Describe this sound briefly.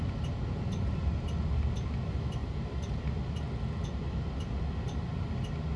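Diesel engine of an MCI D4505 motorcoach heard from inside the passenger cabin, running under way.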